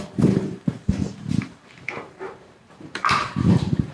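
Scattered knocks, scrapes and rustles of people settling onto tall stools and handling things around them, with the sharpest knock about three seconds in.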